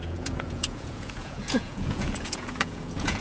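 Cabin noise inside a moving Honda car: a steady low engine and road rumble, with scattered small clicks and rattles and one sharp knock about one and a half seconds in.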